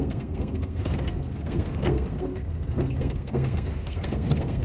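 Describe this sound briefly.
Truck driving over rough pasture: steady low rumble with frequent knocks and rattles as it bounces over the ground.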